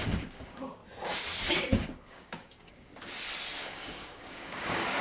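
A cardboard-boxed 33 kg queen foam mattress being hauled up carpeted stairs: the box knocks and scrapes against the steps, with two heavier thumps about two seconds apart, between long rushing breaths of effort.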